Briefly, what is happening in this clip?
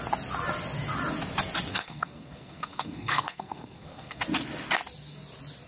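Kitchen knife cutting through watermelon onto a plastic cutting board, with sharp knocks as the blade hits the board.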